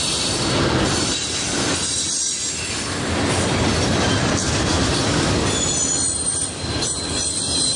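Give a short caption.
Freight train of tank cars, covered hoppers and boxcars rolling past.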